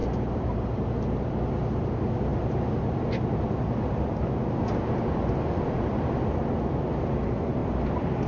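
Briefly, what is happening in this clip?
Steady cab noise of a Mercedes-Benz truck cruising on the motorway: engine drone and tyre noise on a wet road, unchanging throughout.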